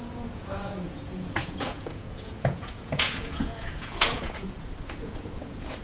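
Scattered knocks and taps of a kitten playing with a small ball on a wooden floor, the loudest a sharp knock about three and a half seconds in, with a few faint short voice-like sounds.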